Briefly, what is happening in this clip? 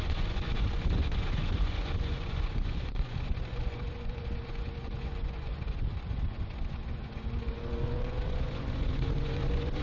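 Porsche 997.1 GT3's flat-six engine under hard acceleration on track, heard from inside the cabin with wind and road noise.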